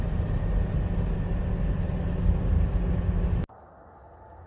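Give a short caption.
Car being driven, heard from inside the cabin.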